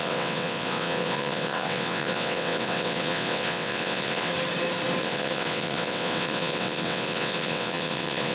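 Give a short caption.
English Electric tram car running along street rails, heard from the motorman's platform: a steady running noise with a held whine, and scattered clicks from the wheels on the track.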